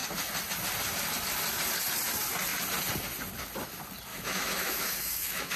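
Dry straw rustling and crackling as it is pushed and spread about, louder in the middle and easing off near the end.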